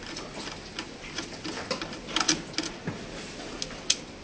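Light, scattered clicks and taps of a screwdriver and fingers working on screws, wire connectors and the sheet-metal cover of an anesthesia machine's gas-monitoring module, with a sharper click about four seconds in.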